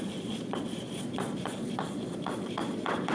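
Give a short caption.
Chalk on a blackboard as a line of text is written: about a dozen sharp, irregularly spaced taps with faint scraping between them.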